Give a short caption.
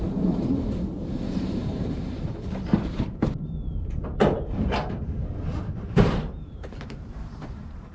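Ford Ranger pickup's tailgate being unlatched and lowered.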